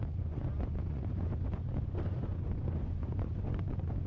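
Wind buffeting the microphone of a moving car: a steady, loud low rumble, with road noise underneath.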